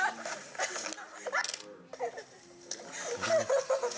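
Voices talking and laughing, played back through a laptop speaker, with a few clicks between them.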